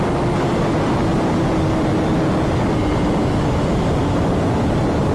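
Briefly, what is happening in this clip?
Straight-piped BMW S1000RR inline-four running at high highway speed under heavy wind noise.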